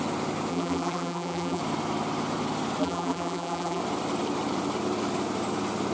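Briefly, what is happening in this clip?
Engine-driven mobile rice-milling machine running steadily while it mills paddy: a constant mechanical hum made of several steady tones.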